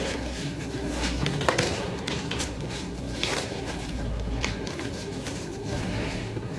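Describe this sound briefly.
Room tone with a steady low hum, overlaid by rustling and a few light knocks from the phone being handled and moved.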